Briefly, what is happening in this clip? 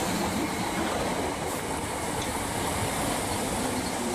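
Class 377 Electrostar electric multiple unit running past along the platform, with steady wheel-on-rail noise and a faint motor tone.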